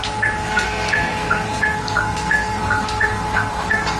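Car turn-signal flasher ticking in an even tick-tock, about three clicks a second, alternating between two pitches, over a faint steady hum.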